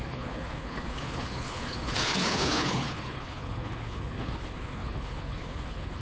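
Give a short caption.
City street traffic.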